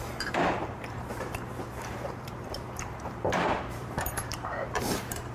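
Glass and tableware knocking and clinking on a table as a soju bottle and shot glass are handled and set down, a few separate knocks with small clicks between, over a steady low hum.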